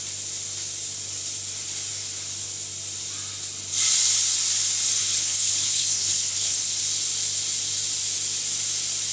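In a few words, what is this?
frying chicken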